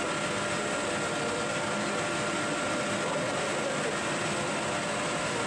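7 MW biomass sawdust burner running while firing an industrial boiler: a loud, steady rush of fan and combustion noise with a few constant high tones running through it.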